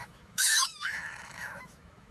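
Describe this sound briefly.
A French bulldog wallowing in wet mud, with many short wet splats and squelches over a steady low hum.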